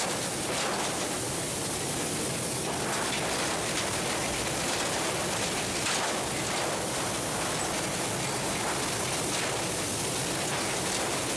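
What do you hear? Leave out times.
Orenstein & Koppel narrow-gauge steam locomotive train running, heard from on board as a loud, steady rumble with wind on the microphone.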